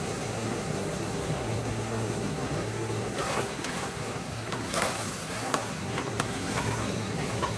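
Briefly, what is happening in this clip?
Macaroni cooking in tomato sauce in a steel pot: scattered small pops and clicks over a steady low hum.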